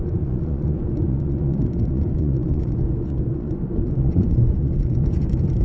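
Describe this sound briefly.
A car driving at moderate speed, heard from inside the cabin: a steady low rumble of engine and tyres on the road, with tyre and wind noise swelling and fading.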